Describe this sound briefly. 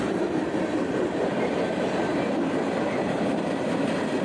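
Cars of a mixed freight train rolling past steadily, steel wheels rumbling and clicking on the rails.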